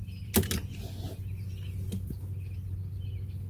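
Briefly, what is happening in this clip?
A beehive being opened by hand: a few sharp knocks and clacks as a concrete block weight is lifted off, a strap is undone and the wooden hive cover is raised.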